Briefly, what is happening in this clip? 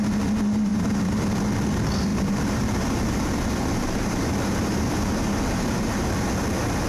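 Cabin noise of an Airbus A380 taxiing after landing: a steady low drone from the engines at idle and the cabin air, over a wide rushing hiss.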